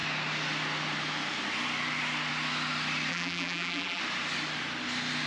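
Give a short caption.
Battery-powered RC cars racing on concrete, their electric motors whining up and down with the throttle over steady tyre noise, with a low hum that drops out and returns.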